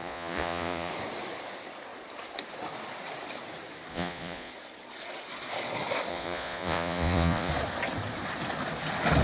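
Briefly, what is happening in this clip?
Sea surf washing against rocks, with wind buffeting the microphone and louder surges of water.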